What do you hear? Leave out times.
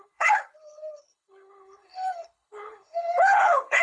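A Siberian husky howling in a run of long, bending calls.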